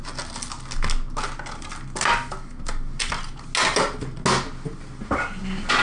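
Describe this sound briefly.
A metal hockey-card tin being opened by hand and its foil card packs lifted out of the plastic tray and set down on a glass counter: irregular clicks, taps and rustling.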